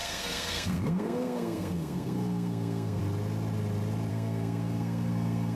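Lamborghini Murciélago LP670-4 SV's naturally aspirated V12 starting up: about a second of cranking, then the engine catches with a quick rise and fall in revs and settles into a steady idle.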